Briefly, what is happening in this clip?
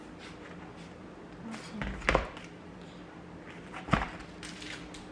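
Kitchen food-prep handling noises.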